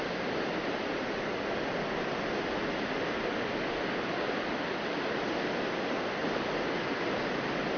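Small waves washing onto a sandy beach: a steady, even wash of surf with no single breaker standing out.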